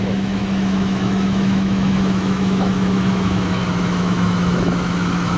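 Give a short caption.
JCB Fastrac 4220 tractor's 6.6-litre six-cylinder diesel engine running steadily as the tractor moves, with a steady hum.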